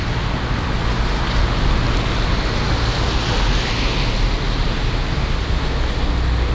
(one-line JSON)
{"title": "Zhonghua Rd., Taoyuan Dist., Taoyuan City - Walking in the rain on the road", "date": "2016-10-12 12:42:00", "description": "Walking in the rain on the road, Traffic sound", "latitude": "24.99", "longitude": "121.31", "altitude": "111", "timezone": "Asia/Taipei"}